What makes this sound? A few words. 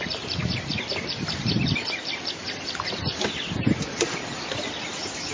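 chirping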